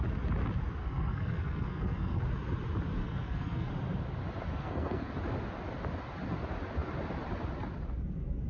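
Wind blowing across the microphone on the open deck of a moving ferry: a steady rushing noise with a heavy low rumble that cuts off suddenly shortly before the end.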